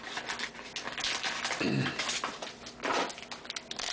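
Trading-card pack wrapper crinkling and rustling as it is opened and the cards are pulled out, with two louder handling bumps about two and three seconds in.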